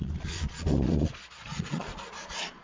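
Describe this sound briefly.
Fine 220-grit sanding sponge rubbed by hand over the painted edges of a bed's headboard and footboard in repeated back-and-forth strokes.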